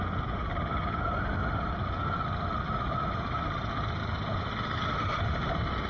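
Motorcycle running at a steady riding speed, its engine mixed with wind and road noise on a bike-mounted microphone.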